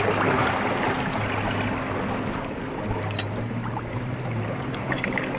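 Seawater sloshing and washing over rocks, with a few short clicks and scrapes of a serrated knife working against the rock to pry chitons loose. A low steady hum runs underneath, and the sound cuts off abruptly near the end.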